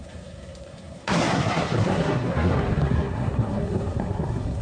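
A thunderclap breaks suddenly about a second in and rumbles on, slowly fading, over falling rain.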